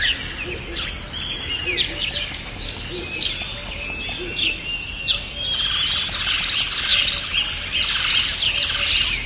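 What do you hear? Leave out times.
Dawn chorus of bush birds: many birds chirping and calling over one another, with short steady whistled notes among them.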